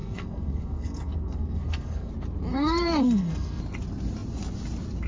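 A woman chewing a mouthful of burrito with faint wet mouth clicks, and about halfway through a single pleased 'mmm' hum that rises then falls in pitch. A steady low rumble of the car runs underneath.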